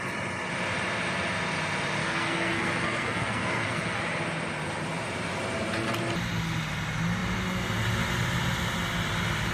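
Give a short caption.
John Deere self-propelled crop sprayer's diesel engine running steadily as the machine drives across the field with its booms out.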